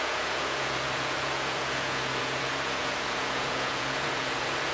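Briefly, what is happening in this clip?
Electric pedestal fan running: a steady whoosh of air with an even low motor hum.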